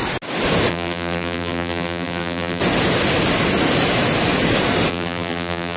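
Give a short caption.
Rushing mountain stream tumbling over rocks in small cascades: a steady, even rush of water.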